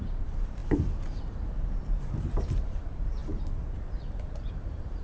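Toy poodle puppy playing with a cloth toy on a wooden deck: a few light knocks and taps, about half a second in and again around two and a half seconds in, over a steady low rumble.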